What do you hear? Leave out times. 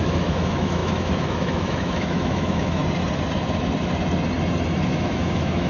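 Kubota combine harvester's diesel engine running steadily, with a constant low hum and a steady machine whine over it.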